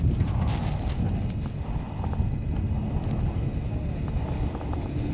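Chairlift ride: a steady low rumble from the moving lift and its haul rope, with a few faint clicks.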